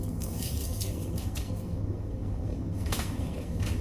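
Crisp, brittle crackles of roasted seasoned seaweed sheets being bitten and chewed, a handful of separate crunches with the loudest about three seconds in, over a steady low hum.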